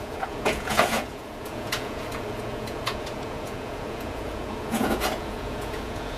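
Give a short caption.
Handling noise from multimeter test probes and the meter against a welding inverter's metal frame.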